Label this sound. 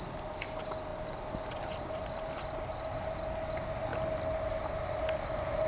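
insects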